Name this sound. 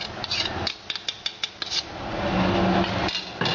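traffic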